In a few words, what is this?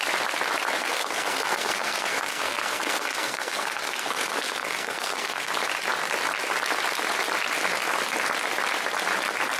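applause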